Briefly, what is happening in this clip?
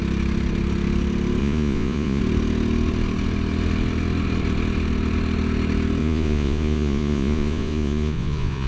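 Go-kart engine heard from the driver's seat.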